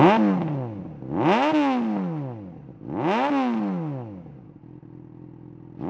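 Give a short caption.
2007 Yamaha FZ6's 600 cc inline-four, breathing through a homemade twin-glasspack slip-on exhaust, being revved in a series of quick throttle blips.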